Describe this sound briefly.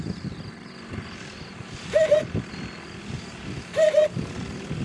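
Light tow plane's engine throttled back, a low steady drone as it comes in to land over the grass strip. Over it come four short, loud, steady-pitched calls, the last one longer, of unclear source.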